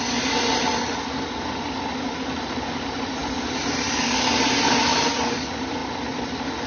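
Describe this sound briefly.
Drill press running a wire cup brush against the inside of a rusty sheet-steel pan.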